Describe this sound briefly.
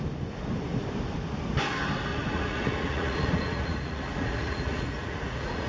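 Narrow-gauge railway passenger carriages rolling slowly past close by, wheels rumbling over the rails.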